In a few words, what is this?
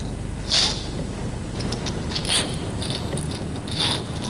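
clicks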